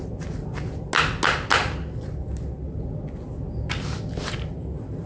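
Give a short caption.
Hard plastic toy pieces (play shoes, a toy hair straightener, a handbag and a brush) being handled and set down one by one on artificial grass, giving scattered clicks and taps, some in quick little clusters, over a faint steady background noise.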